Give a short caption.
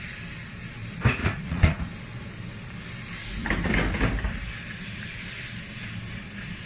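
Ground chilli, shallot and garlic spice paste sizzling as it fries in hot oil in a wok.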